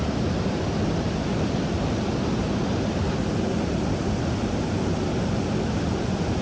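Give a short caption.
Steady, loud roar inside the cargo hold of a military transport aircraft in flight with its rear ramp open: engine noise mixed with the rush of air past the open ramp.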